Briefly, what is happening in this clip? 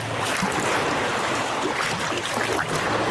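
Small waves breaking and washing around a kayak's hull as it is paddled out through the surf, a steady rush of water with a few sharper splashes.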